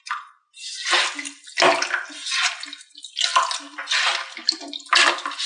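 Glitter slime squelching and crackling as hands knead and squeeze it: a run of irregular wet squishes, the sharpest about one and a half seconds in and again near the end.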